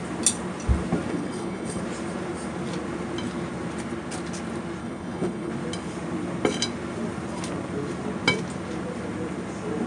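Long wooden cooking chopsticks clicking against a pot and its ingredients: a few sharp knocks spread through, the loudest near the start, over a steady low hum.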